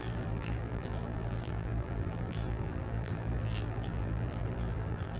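Fresh basil leaves being plucked from their stems by hand: faint scattered snaps about once a second, with a brief rustle near the end, over a steady low hum.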